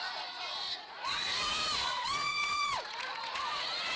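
Spectators cheering and shouting at a youth baseball game as a batted ball is put in play. A loud voice close by lets out two long, high yells about a second in, over the rest of the crowd.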